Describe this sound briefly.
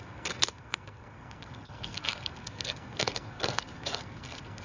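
A beaver gnawing into a tree trunk with its incisors, an irregular run of sharp crunching, scraping bites as bark and wood chips tear away.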